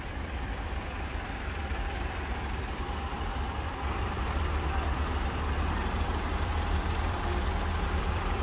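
Diesel farm tractor engines running slowly, a steady low rumble that grows a little louder about halfway through as a tractor rolls past close by.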